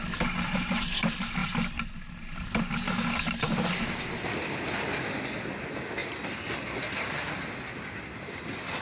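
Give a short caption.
A freight train of flatcars rolls by, its horn finishing just as the clip begins.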